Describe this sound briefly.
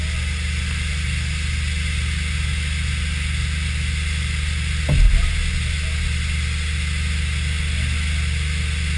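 Haas VF-3SS CNC vertical mill cutting aluminum under flood coolant: a steady machine hum with the hiss of coolant spray.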